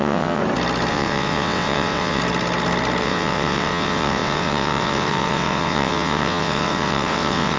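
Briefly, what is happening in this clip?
Farm tractor engine running steadily while driving along the road.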